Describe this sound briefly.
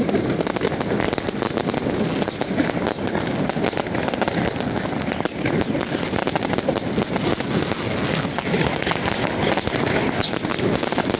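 Many fireworks and firecrackers going off at once in a dense, continuous crackle of pops and bangs, with voices underneath.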